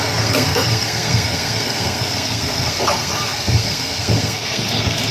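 Modaks deep-frying in oil in a pan, a soft steady sizzle, with a couple of light clicks of a spoon against the pan about half a second in and another past the middle.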